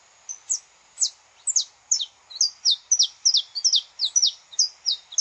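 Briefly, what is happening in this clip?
Saffron finch (canário-da-terra) singing.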